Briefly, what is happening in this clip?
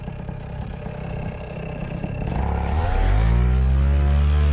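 Paramotor engine dropping from high revs to idle, idling steadily.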